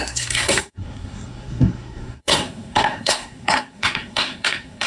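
Glass prep bowls knocking and clinking on a wooden counter as ingredients are set out, with a quick run of sharp taps, about three a second, in the second half.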